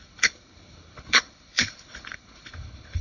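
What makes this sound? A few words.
acrylic plate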